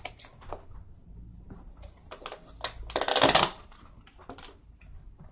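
Scattered small clicks and crackles of eating and handling food and things on a plate at a table, with one louder crackling rustle about three seconds in.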